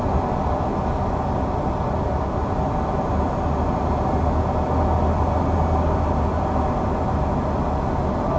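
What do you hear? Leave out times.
Steady cockpit noise of an Embraer 175 descending on approach: an even rush of airflow over the flight deck with a constant hum underneath.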